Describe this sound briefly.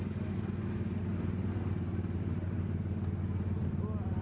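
Autopia ride car's engine running steadily as the car drives along the track, heard from the driver's seat.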